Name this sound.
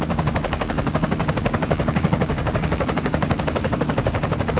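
drone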